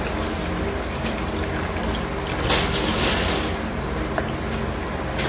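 Water poured from a mug into a pan of chicken in tomato sauce, trickling and splashing, loudest for about a second around three seconds in. A steady low hum runs underneath, and a few light clicks come near the end.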